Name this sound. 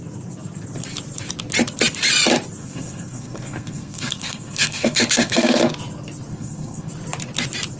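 cordless drill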